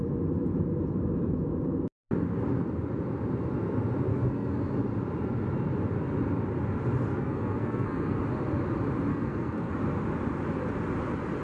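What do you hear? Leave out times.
Steady rushing cabin noise of an Airbus A320neo airliner in flight, heard in three short clips split by brief cuts.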